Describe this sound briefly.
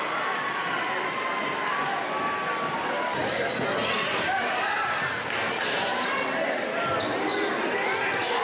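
Basketball dribbled on a hardwood gym floor.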